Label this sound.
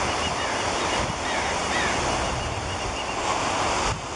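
surf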